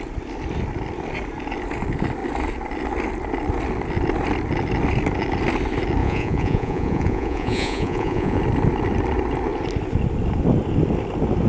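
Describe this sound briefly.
Ripstick casterboard's caster wheels rolling over asphalt.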